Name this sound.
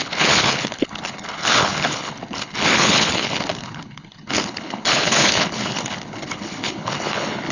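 plastic bag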